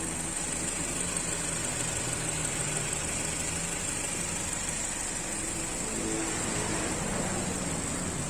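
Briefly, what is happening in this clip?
Mazda CX-3's SkyActiv engine idling steadily, heard in the open engine bay, running normally with no noise from the repaired blower motor.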